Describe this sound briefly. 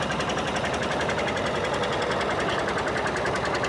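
Old farm tractor engine running.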